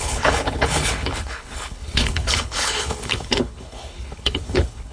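Two pipe wrenches tightening a threaded joint in 3/4-inch black steel gas pipe: scattered metal clicks and taps as the jaws grip and turn, with one sharper click about two seconds in.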